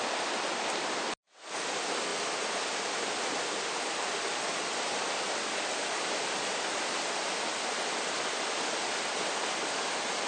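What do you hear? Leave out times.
Steady rushing of water, as from a stream or small waterfall.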